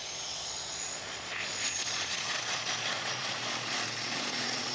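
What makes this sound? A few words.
airplane engine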